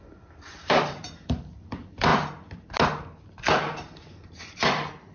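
Kitchen knife cutting peppers into thick pieces on a cutting board: about six sharp chops, unevenly spaced roughly half a second to a second apart.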